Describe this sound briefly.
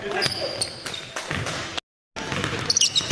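Basketball game sounds in a gym: sneakers squeaking on the hardwood, a ball bouncing, and indistinct players' voices, all echoing in the hall.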